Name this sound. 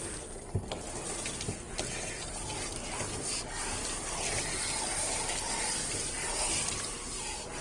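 hose water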